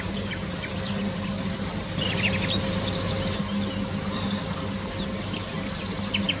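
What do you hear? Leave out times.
Black-necked grebes calling.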